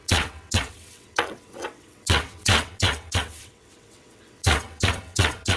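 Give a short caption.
Meat pounder striking chicken breast through plastic wrap on a plastic cutting board to flatten it: about fourteen sharp thuds in quick runs of three or four blows.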